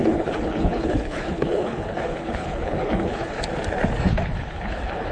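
Mountain bike rolling fast over a loose gravel and stone track: a steady rough noise of tyres on gravel with small rattles and knocks from the bike, mixed with wind on the microphone.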